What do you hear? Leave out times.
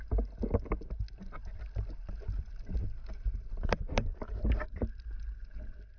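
Water sloshing and knocking around the microphone, with a constant low rumble and many short clicks and knocks, and a faint steady hum in stretches.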